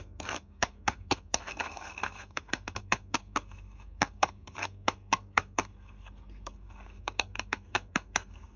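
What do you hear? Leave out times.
Small plastic toy kitchen pieces and their packaging being handled during an unboxing: many sharp, irregular clicks and taps.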